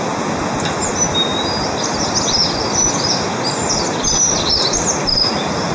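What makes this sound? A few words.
songbird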